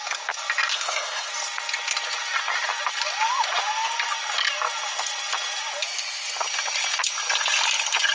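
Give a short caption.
Irregular clatter of flat-pack furniture assembly: metal screws and fittings clinking and wooden panels being knocked and handled, in scattered sharp clicks and knocks that come thicker in a few spells.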